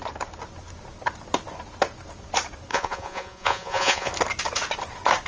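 Cardboard Panini Chronicles hanger box being handled and its flap pried open: scattered light taps and rustles of cardboard, with one sharp snap about five seconds in.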